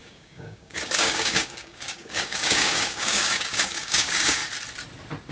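Tissue paper crinkling and a cardboard shoebox being handled: a dense run of rustles and light knocks that starts about half a second in and lasts about four seconds.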